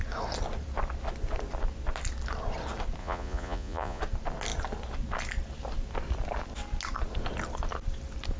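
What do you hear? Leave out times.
A person chewing soft, curry-soaked butter chicken and bread with their mouth full, making a steady, irregular run of short wet clicks and smacks.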